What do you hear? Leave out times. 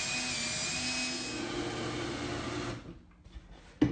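Cordless drill driving a screw at an angle through the bottom of a wooden wall stud to toenail it down.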